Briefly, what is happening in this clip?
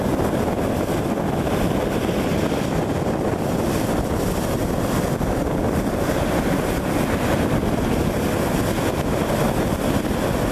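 Steady wind noise buffeting the microphone, a low even rush, with the wash of surf behind it.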